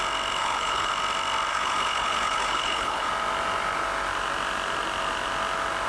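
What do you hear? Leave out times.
Fifty-year-old Johnson 2 HP Seahorse two-stroke outboard motor running steadily, pushing a canoe at cruising speed, a constant humming drone.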